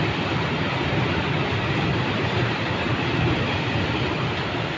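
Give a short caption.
Slovak class 131 twin electric locomotive passing with a train of Eaos open coal wagons.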